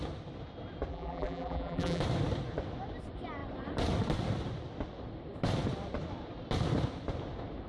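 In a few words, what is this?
fireworks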